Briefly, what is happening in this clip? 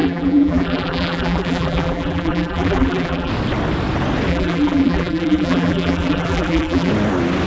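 Motocross bike engine heard up close from the bike itself.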